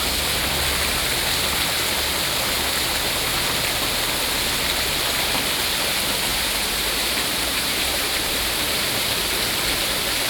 三峽區北114鄉道, New Taipei City - Mountain waterway
Mountain waterway, traffic sound
14 August 2017, ~11:00